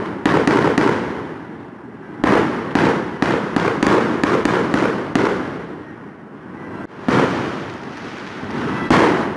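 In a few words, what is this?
fireworks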